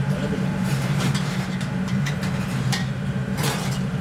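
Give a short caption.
Steel spatula scraping and clattering against a large steel kadai as onions and whole spices are stirred and dry-roasted, in quick irregular strokes. Under it runs a steady low rumble.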